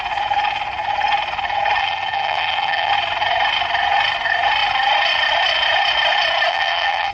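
Gear train of a 1920s Keystone Iron City hand-crank grinder whirring with a steady whine as its handle is turned, its bearings freshly oiled with sewing machine oil. The whine grows a little louder, then stops abruptly about seven seconds in.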